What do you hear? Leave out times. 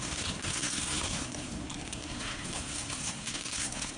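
Soft, irregular rustling and crinkling of basil leaves and stems as a budgie clambers through a potted basil plant.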